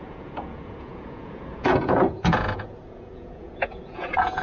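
Cookware and utensils being handled while cooking: a few light clicks, a loud clatter about one and a half seconds in with a second just after it, then lighter knocks and clicks near the end.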